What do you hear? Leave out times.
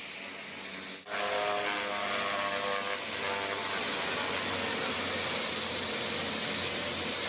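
Twin-turboprop airplane's engines running loudly on the runway, a steady roar.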